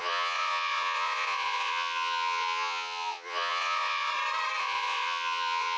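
A group of children shouting and cheering together. The cheer comes in two stretches of about three seconds each, with a brief dip between them, and the second stretch is much like the first.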